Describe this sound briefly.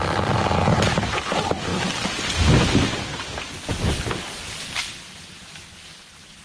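A cut tree falling: a long stretch of cracking wood and rushing branches as it tips over.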